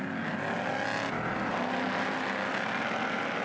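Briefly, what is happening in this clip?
Stadium Super Truck engines running on track, their pitch rising and falling as the drivers work the throttle through the corners.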